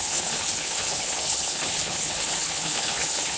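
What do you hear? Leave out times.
Potato and eggplant slices deep-frying in hot oil, a steady sizzle.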